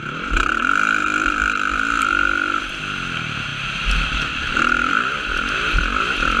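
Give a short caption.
Motocross dirt bike engine revving up and down through the gears as it is ridden hard, with wind rushing over the helmet-mounted camera.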